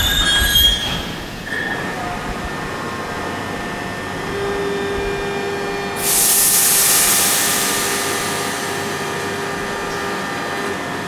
Soundscapes > Urban
CDMX metro
a metro tren arrives and leave in Mexico city station
field-recording, metro, mexico